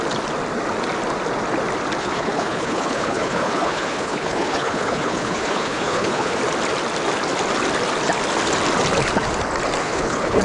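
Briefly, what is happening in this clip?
Shallow river rapids rushing steadily around a wading angler, an even, unbroken water noise.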